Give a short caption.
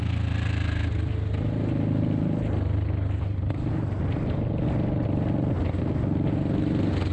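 Motorcycle engine running at highway speed, its pitch rising and falling with the throttle, mixed with rushes of wind noise.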